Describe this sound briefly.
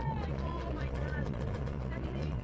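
Roller coaster ride: a steady loud rumble of the train on the track and wind on the microphone, with riders' voices and shouts rising and falling over it.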